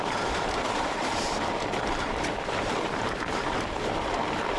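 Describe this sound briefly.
Steady wind buffeting and rumble on the camera microphone while riding a fat bike, with tyre and drivetrain noise and scattered clicks and rattles from the bike.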